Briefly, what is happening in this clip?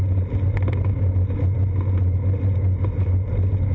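Steady low rumble of road vibration and wind picked up by a GoPro Hero 2 on a moving bicycle's seat post, with faint scattered ticks from the bike.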